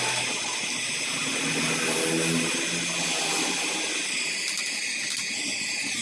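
Oxy-acetylene torch flame hissing steadily as it melts aluminium scrap in a crucible, with two sharp clicks about four and a half seconds in. Near the end the hiss is replaced suddenly by a duller sound.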